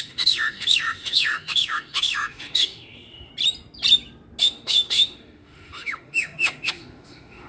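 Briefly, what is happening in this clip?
Javan myna singing a fast, varied run of chirps, whistles and trills in dense bursts broken by short pauses.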